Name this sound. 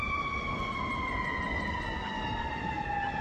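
fire truck siren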